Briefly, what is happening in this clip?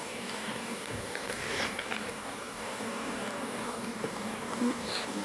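Honeybees from an opened hive buzzing in a steady massed hum.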